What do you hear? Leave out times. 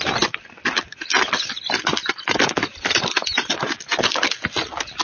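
Donkey's hooves and people's footsteps crunching on a gravel track, an irregular run of steps while walking.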